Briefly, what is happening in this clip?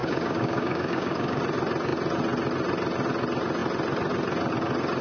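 Tractor engine running steadily with a rapid chugging beat.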